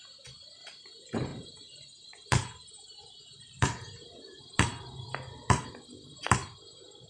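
A basketball striking a wooden backboard and bouncing on an asphalt road: six sharp thuds about a second apart. Crickets trill steadily underneath.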